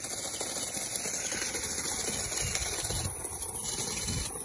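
Small DC gear motor running steadily, driving a homemade toy tractor chassis whose wheels roll over dirt and stones.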